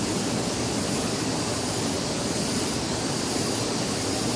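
Steady rushing of a flowing river, an even hiss of running water with no breaks.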